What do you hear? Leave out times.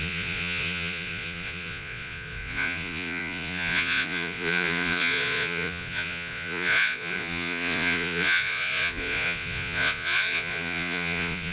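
Motocross bike engine on the move, revving up and falling back again and again through corners and straights, with wind noise on the bike-mounted microphone.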